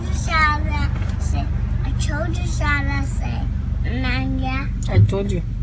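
A child's voice singing and vocalizing without clear words, in several short phrases with some held notes, over the steady low hum of the car heard from inside the cabin.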